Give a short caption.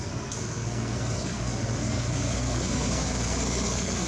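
A motor vehicle passing by over a steady low hum.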